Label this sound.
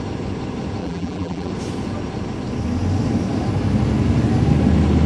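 bus engine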